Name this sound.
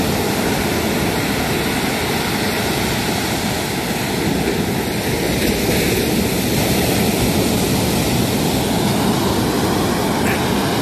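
ocean surf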